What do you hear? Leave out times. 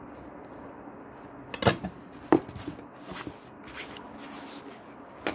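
Paper towel and toilet paper rustling as they are handled and sliced with a sharp knife: a handful of short, crisp swishes, with a few sharp clicks in between, over a faint steady hum.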